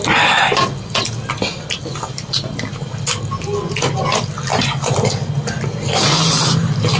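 Close-miked eating by hand: wet squishing of rice and curry kneaded between the fingers, with many short sharp clicks and lip smacks from chewing. A low steady hum sits underneath.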